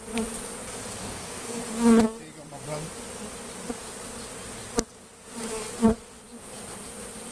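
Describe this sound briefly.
A large honeybee colony buzzing steadily in an open hive box, disturbed as it is driven down between the frames. Brief thumps and rustles come through now and then.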